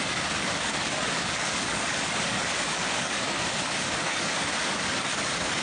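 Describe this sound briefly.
Steady roar of fast river water churning through a standing surf wave, with a few short sharper splash sounds now and then.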